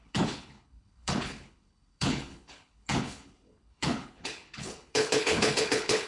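Repeated knocks and thuds, about one a second, with a quick run of them about five and a half seconds in: a small dog's paws landing on a wooden floor as it hops on its hind legs.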